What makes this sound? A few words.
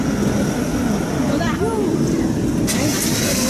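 car engine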